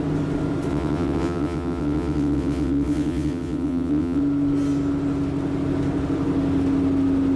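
An Enviro 400 Trident double-decker bus under way, heard from inside on the upper deck: its engine and drivetrain run with a steady, even-pitched drone that grows a little louder near the end.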